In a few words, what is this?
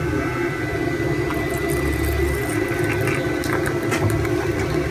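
kitchenware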